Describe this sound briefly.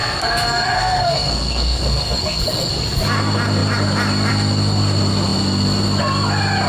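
White domestic ducks quacking repeatedly, in runs of short calls with pauses between.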